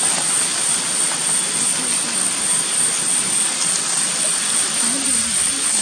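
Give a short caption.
Insect chorus in forest: a steady, high-pitched continuous buzz, like cicadas droning, with faint background rustle beneath it.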